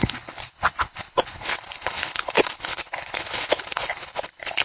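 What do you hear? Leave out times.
Serrated knife sawing through a car floor mat to cut a round hole: many short, irregular rasping strokes of blade against mat.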